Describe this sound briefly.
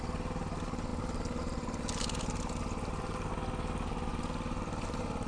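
Small engine running steadily at an even speed, most likely the motor of a small fishing boat.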